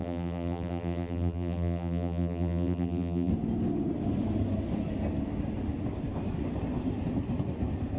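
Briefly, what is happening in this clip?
Electric multiple unit local train coming in along the platform.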